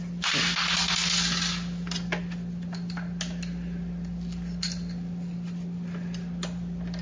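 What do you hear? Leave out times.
Small metal parts clicking and clinking as spacers and a screwdriver shaft are worked into an electric scooter's rear suspension pivot.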